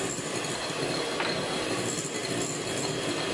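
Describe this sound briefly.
Handheld electric mixer whipping cream in a glass bowl.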